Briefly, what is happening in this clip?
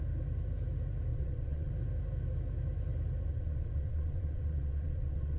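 Stationary belt sander running steadily with a low, even rumble, with a few faint brief scrapes as small wooden tiles are held against the moving belt.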